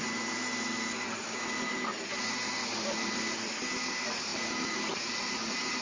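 Anet A8 3D printer running as the print head lays down the first layer: a steady machine hum with a thin, high, steady whine over it.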